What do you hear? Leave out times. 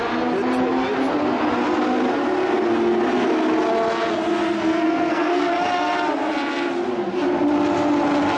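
Several autocross race car engines racing together, their pitches rising and falling through revving and gear changes.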